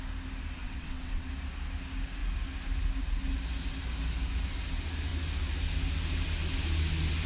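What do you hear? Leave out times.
Class 66 diesel locomotives passing through at speed: the two-stroke V12 engines drone and grow steadily louder as they approach.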